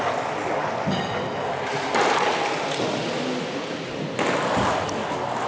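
A stock with a pink base slides over the hall floor toward the target, heard as a steady gliding noise in a large echoing hall with background voices. The sound changes abruptly twice, about two seconds in and again about four seconds in.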